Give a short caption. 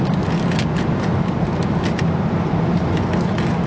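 Steady drone of a jet airliner cabin in flight, with scattered small clicks and crinkles from an in-flight meal's foil wrapper and plastic tray being handled.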